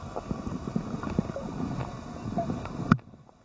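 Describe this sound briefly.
Water sloshing and gurgling around a camera held underwater, in irregular surges broken by several abrupt cuts.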